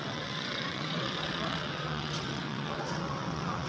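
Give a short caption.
Busy roadside market noise: a steady hum of traffic and engines running, with people talking.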